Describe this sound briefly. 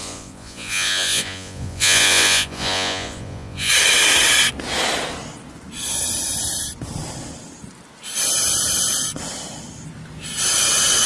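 A person breathing heavily close to the microphone in a confined underground space.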